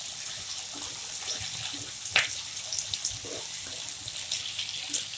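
Cut green chillies sizzling in hot mustard oil in a kadhai as they are stirred with a spatula: a steady hiss with small crackles, and one sharper click of the spatula against the pan about two and a half seconds in.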